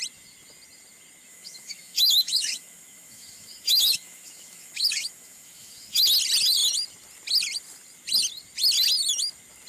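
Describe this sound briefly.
Whistling ducks calling: loud, shrill, high whistled calls in short clusters, one after another with brief gaps, over a faint steady high tone.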